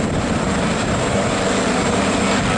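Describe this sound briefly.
AgustaWestland AW139 helicopter running steadily on the ground, its twin turboshaft engines turning the main rotor, with an even, unchanging pitch.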